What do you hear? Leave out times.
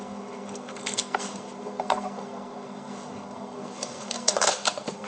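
Light clicks and taps of a stainless-steel watch case and its link bracelet being handled and set down on the bench mat.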